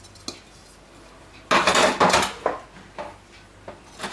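Sugar tipped from a plastic bowl into a plastic measuring jug, the bowl knocking against the jug: a cluster of knocks and rustling about two seconds in, then a few lighter clicks.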